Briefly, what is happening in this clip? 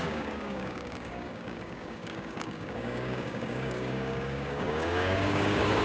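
Pit bike engine being ridden around a dirt track, revving up and easing off several times as it pulls out of turns.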